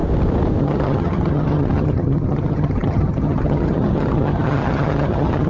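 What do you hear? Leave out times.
Loud, steady rush of skydiving freefall wind buffeting a camera's microphone.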